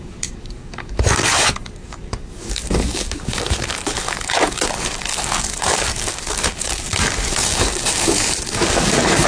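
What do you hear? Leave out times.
Plastic shrink wrap being torn and crinkled off a sealed box of trading cards, in irregular bursts of crackling and rustling.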